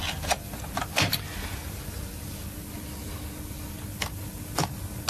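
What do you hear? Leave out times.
Laptop keyboard being typed on: irregular, spaced-out key clicks.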